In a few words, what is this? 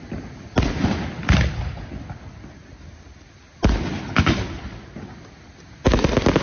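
fireworks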